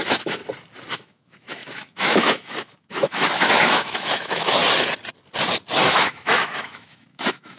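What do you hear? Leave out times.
Close handling noise.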